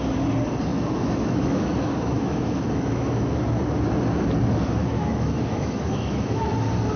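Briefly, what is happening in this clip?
MTR M-Train electric multiple unit running through a station platform without stopping, out of service, behind platform screen doors: a steady rumble of wheels and traction motors that holds at one level.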